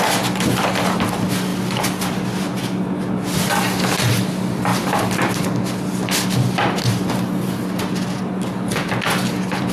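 A large sheet of Bristol board rustling and crackling in irregular bursts as it is folded in half and pressed flat by hand, over a faint steady hum.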